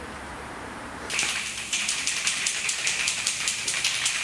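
Aerosol spray-paint can hissing in one long spray that starts about a second in, with a rapid, regular flutter running through the hiss.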